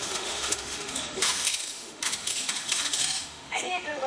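Train ticket vending machine dispensing a ticket and change, with coins clattering down into the metal change tray in a run of sharp clinks.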